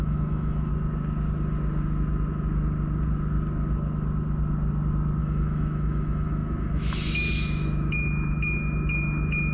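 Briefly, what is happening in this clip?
LG window air conditioner beeping in answer to its remote.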